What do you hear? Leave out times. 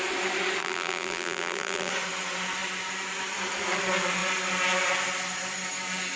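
Quadcopter's four electric motors and propellers running: the buzzing hum starts abruptly and holds steady as the craft lifts off and flies, with a thin high whine over it.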